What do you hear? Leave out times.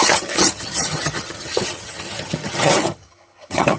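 A cardboard frozen-pizza box being torn open and the pizza's plastic wrapping crinkled off. Irregular crackling and tearing in short spells with brief pauses.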